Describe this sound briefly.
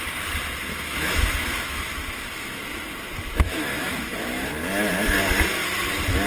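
Motocross bike engine revving up and falling back again and again as it is ridden over a dirt track's jumps and corners, heard from the rider's helmet with wind rush on the microphone and scattered knocks from the bumps.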